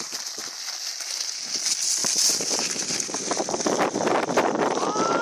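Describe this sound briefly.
Mountain bike tyres crunching and crackling over a loose gravel track while riding.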